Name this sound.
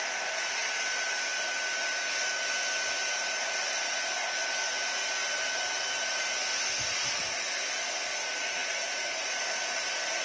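hair dryer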